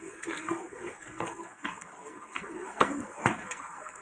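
Footsteps on stone stairs, irregular, with two sharper knocks a little over two and a half seconds in, under faint indistinct voices.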